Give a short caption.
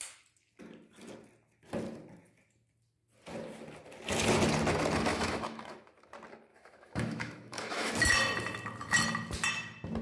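Plastic-wrapped umbrella-shaped chocolate candies knocking, clattering and rustling as they are dropped and poured onto a ceramic plate. Scattered single knocks come first.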